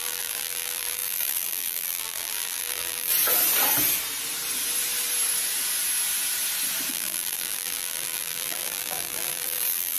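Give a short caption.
Dishes being scrubbed by hand at a kitchen sink.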